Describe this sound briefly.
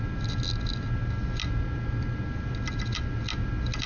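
Open hard drive with a damaged, contaminated platter clicking and ticking irregularly over a steady high whine, the sound of the read/write heads failing to work the scratched platter. The drive is having a very, very bad time.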